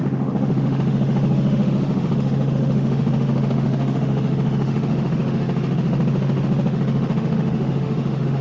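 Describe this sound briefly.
Helicopter engine and rotors heard from inside the cabin in flight: a loud, steady drone with a constant low hum and a fast, even pulsing.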